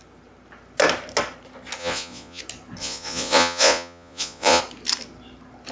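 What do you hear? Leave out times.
Plastic magnetic tiles and fence pieces clicking as they snap together and are set down on a wooden table.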